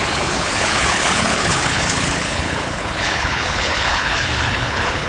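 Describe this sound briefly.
Airbus A330-200's twin jet engines at takeoff power during the takeoff roll: a loud, continuous rush of jet noise that swells and ebbs, with a faint whine in it.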